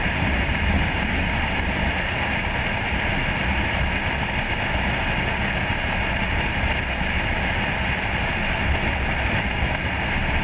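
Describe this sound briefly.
A 1964 Chevy C-10 pickup driving at cruising speed: engine, road noise and wind buffeting on an outside-mounted microphone, steady throughout.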